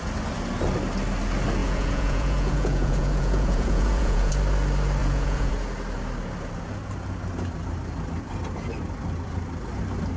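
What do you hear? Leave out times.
Mitsubishi Fuso Canter light truck's engine running, heard from inside the cab while driving, with road noise. The engine note shifts several times.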